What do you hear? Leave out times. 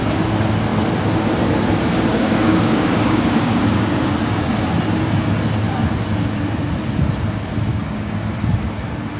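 Trenitalia regional train running along the platform, its coaches rolling by with a steady wheel-on-rail rumble and a low hum.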